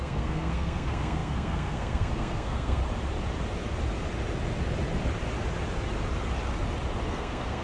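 Steady road rumble of a vehicle driving along, with wind buffeting the microphone.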